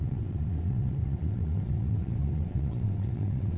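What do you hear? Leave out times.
Cabin noise inside a Boeing 777-300ER on approach: a loud, steady low rumble of its GE90 engines and the rushing airflow, heard from a window seat.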